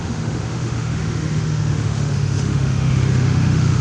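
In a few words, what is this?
motor vehicle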